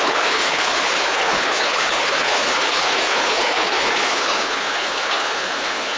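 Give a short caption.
Sea waves washing.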